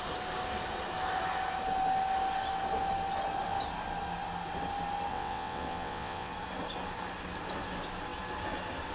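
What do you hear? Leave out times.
Seibu 30000 series electric train with a Hitachi two-level IGBT VVVF inverter, heard from inside a motor car: the traction motors' whine rises slowly and steadily in pitch and grows louder as the train picks up speed, over the rumble of the wheels on the rails.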